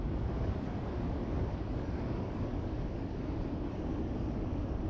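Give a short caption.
Ocean surf breaking and washing against the rocks of a jetty, heard as a steady rushing noise with wind rumbling on the microphone.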